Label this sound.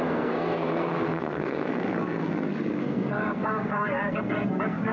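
motorcycle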